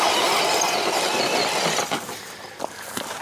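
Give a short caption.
Axial SCX10 scale crawler trucks' electric motors and gearboxes whining at high throttle, with tyres spinning and scrabbling in loose dirt.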